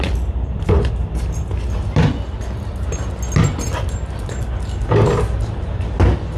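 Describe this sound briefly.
Basketball bouncing on a concrete court.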